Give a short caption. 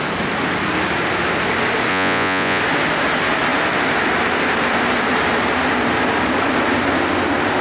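Rubber-tyred metro train pulling out of the station and into the tunnel.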